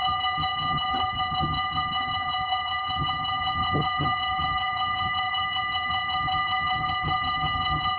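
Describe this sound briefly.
Dutch level-crossing warning bells ringing steadily in rapid, evenly repeated strokes, warning that a train is approaching.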